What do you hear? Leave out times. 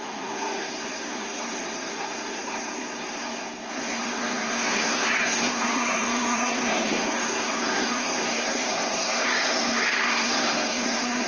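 Corded electric leaf blower running, a steady rushing whine as it blows powder snow off a car.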